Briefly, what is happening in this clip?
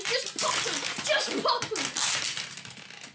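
Metal Beyblade spinning tops clattering in a plastic tray: rapid sharp clicks and knocks as the spinning tops hit each other and the tray walls, with a steadier whir between collisions.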